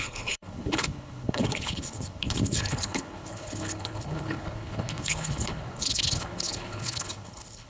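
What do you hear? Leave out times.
Stiff plastic scrubbing brush scouring rusty steel scissor blades in a bucket of water.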